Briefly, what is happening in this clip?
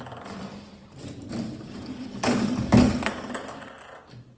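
Foosball table in play with a ping pong ball: metal rods sliding and rattling and plastic players clacking against the light ball.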